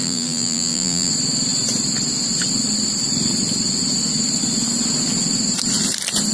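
Steady, unbroken high-pitched drone of a chorus of insects in the plantation undergrowth, with a couple of faint clicks about six seconds in.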